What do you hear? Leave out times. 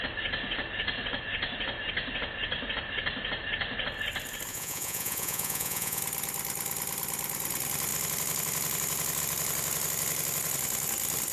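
Stuart Double 10V twin-cylinder model steam engine running steadily on compressed air, a rapid, even chuffing of exhaust beats as it is run in after its rebuild.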